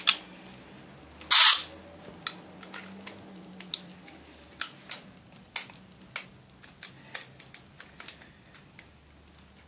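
Two cheap metal-and-plastic Beyblade spinning tops battling in a small plastic stadium: irregular sharp clicks and clacks as they hit each other and the stadium wall, with one louder, longer clatter about one and a half seconds in. The clicks grow sparser near the end.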